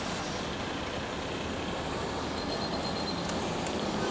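Steady road and traffic noise on wet city streets, heard from a moving bicycle.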